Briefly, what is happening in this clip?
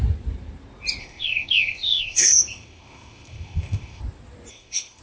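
A caged songbird, the chiviro verde, singing.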